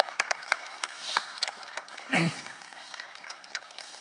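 Applause: scattered separate hand claps, dense at first and thinning out after about a second. A brief voice sound comes about halfway through.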